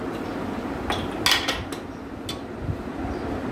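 A handful of sharp metal clinks and knocks, the loudest about a second in, from handling an opened aluminium pressure cooker and its lid, over a steady low background noise.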